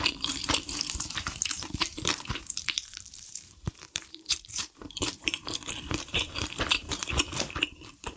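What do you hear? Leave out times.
Crunching bites and chewing of sauce-coated fried chicken: a dense run of crisp crackles, broken by a couple of short pauses.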